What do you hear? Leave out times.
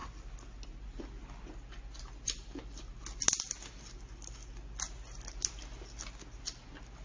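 Cooked crayfish shells being cracked and peeled by hand, an irregular run of small crackling clicks, with chewing.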